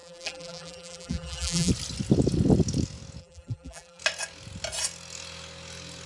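Hot water and softened raw-mango pieces poured from a saucepan into a metal mesh strainer, splashing for about two seconds, then a few sharp clicks of the spoon against the pan and strainer. A steady low hum runs underneath.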